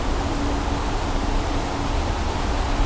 Scherbel Rd, Black Earth, WI, USA - Overlooking a Meadow
Captured along nature trail overlooking a meadow. Gunshot at 2:26. Recorded with a Tascam DR-40 Lenear PCM Recorder.
5 January 2019